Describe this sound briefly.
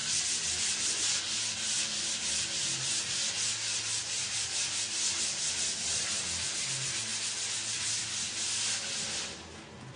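Dried drywall joint compound being sanded on a wall.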